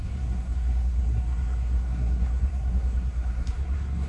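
Sightseeing boat's engine running under way with a steady low drone, mixed with the rush of water and spray breaking along the hull in rough sea.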